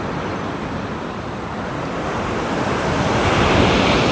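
Ocean surf washing onto the beach, with wind buffeting the microphone; a breaking wave swells louder near the end.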